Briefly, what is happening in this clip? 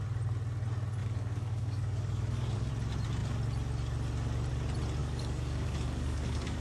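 Off-road vehicle engine running steadily at low speed, a constant low drone, with its pitch rising and falling a little a couple of times.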